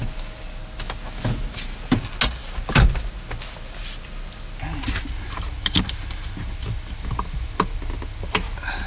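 Scattered clicks and knocks of hand work in a van cab, one louder knock about three seconds in: the swivel seat being handled, then a socket wrench on the chassis battery cable terminal.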